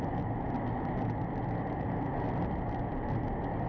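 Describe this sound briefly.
Steady engine drone and road noise inside the cab of a semi truck cruising at about 55 mph on the highway.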